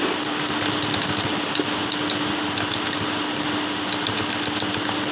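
Quick, irregular clicks of keys being typed on a computer keyboard, over a faint steady hum.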